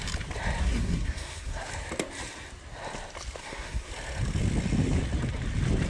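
Mountain bike rolling fast down a loose dirt trail: continuous tyre noise over soil with a low rumble, and scattered knocks and rattles from the bike over bumps.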